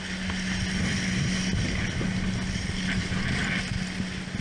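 Wind rumbling on the microphone over the wash of surf breaking on jetty rocks, with a steady low hum underneath and irregular low bumps in the first half.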